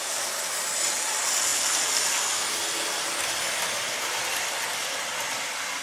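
Model electric train in Flying Scotsman livery running along the layout track, a steady whirr of motor and wheels that swells about one and a half seconds in. It is running smoothly.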